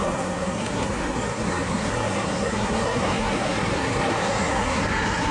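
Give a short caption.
KiwiRail diesel locomotive hauling a long container freight train past, its engine running under load and the wagons rumbling steadily along the track.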